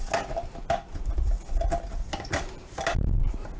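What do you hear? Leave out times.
Clicks and knocks of a plastic food processor bowl and lid being handled, with a few short, heavy low thumps.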